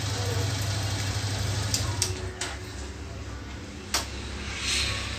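Steady low mechanical hum, with a few sharp clicks in the middle.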